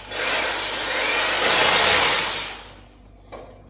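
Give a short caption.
Power drill boring into the ceiling in four bursts.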